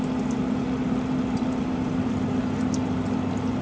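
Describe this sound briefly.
Battered lotus-root kakiage frying in a pot of hot oil: a steady bubbling hiss over a steady low hum.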